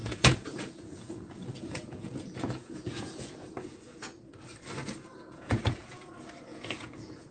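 Scattered light clicks and knocks of a console motherboard and its parts being handled, with two sharper clicks, over a faint steady hum.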